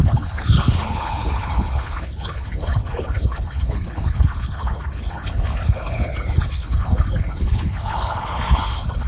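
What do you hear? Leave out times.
A steady high-pitched insect chorus, with the sloshing and trickling of muddy water as two common snapping turtles wrestle in a shallow puddle. A low rumbling noise runs underneath.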